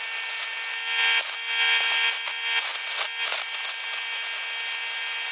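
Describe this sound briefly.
Plasma cutter cutting through metal plate: a steady hiss with a hum, swelling louder a couple of times.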